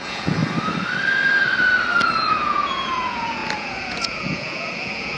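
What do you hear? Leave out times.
Tokyu 3020 series electric train pulling away.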